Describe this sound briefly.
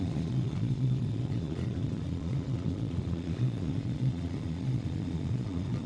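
Steady low rumble of a high-speed TGV train heard from inside the carriage, with a faint steady hum.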